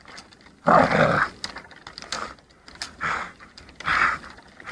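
A dog giving a series of short, rough vocal bursts about a second apart, the first and loudest about half a second in.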